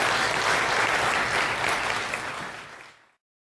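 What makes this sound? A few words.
applause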